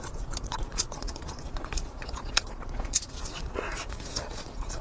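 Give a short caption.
A person chewing and biting food close to a clip-on microphone: a dense, irregular run of short wet mouth clicks.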